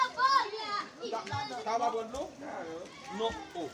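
Several high-pitched voices, children's among them, calling out and talking over one another.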